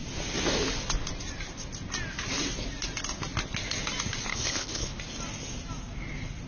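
Ragdoll cats' paws and claws scuffling and tapping on wooden deck tiles as they tussle: a run of light, irregular clicks over a faint hiss.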